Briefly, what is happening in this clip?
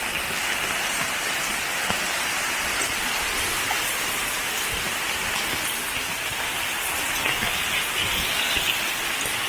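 Heavy rain falling steadily, with scattered individual drop hits, over muddy runoff water flowing across a dirt street.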